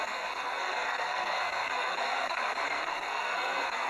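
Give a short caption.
FM radio hiss from a Tecsun PL-310 portable receiver tuned in the OIRT band, with a weak, fading sporadic-E broadcast barely audible through it. The signal is at the edge of reception and the steady noise dominates.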